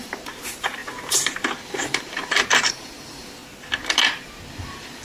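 Scattered light clicks and taps of small plastic parts being handled against an RC tank's plastic hull, the sharpest click about four seconds in.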